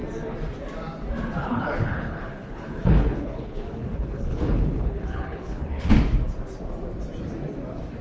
people leaving old hall, wooden floor, chairs, slapping doors